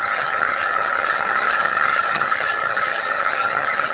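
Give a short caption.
G-scale model train running along the track, a steady whirring of its motor and wheels with faint light clicks.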